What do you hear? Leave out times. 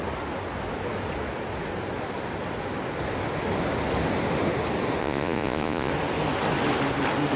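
Small waves breaking and washing through the shallows at a beach.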